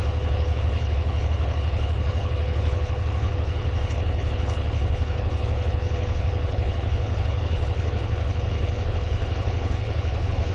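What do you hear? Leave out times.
Heavy truck's diesel engine and road noise inside the cab while cruising at highway speed: a steady deep drone with a faint steady whine above it.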